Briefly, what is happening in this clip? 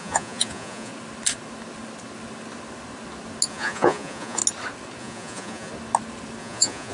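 Sparse, faint clicks of a computer mouse and keyboard, about ten spread irregularly over a near-silent room.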